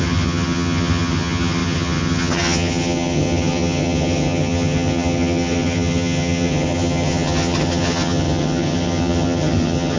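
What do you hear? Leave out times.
Steady car cabin noise of a car driving slowly: engine and tyre noise heard from inside, with a few light clicks and knocks.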